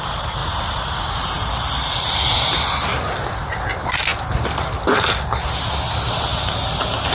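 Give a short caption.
Aerosol spray paint hissing from a Montana BLACK can in two long sprays.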